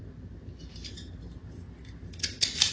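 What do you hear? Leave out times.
Low room hum.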